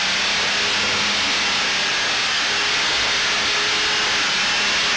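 Off-road 4x4's engine running hard at high, fairly steady revs as it climbs a steep dirt slope, loud and close.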